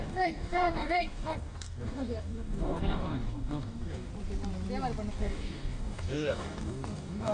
India, Karnataka, Hampi, Kollywood, filming, cinema